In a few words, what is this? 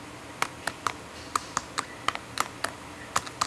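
screwdriver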